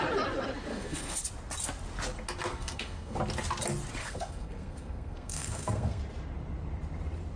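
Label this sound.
audience laughter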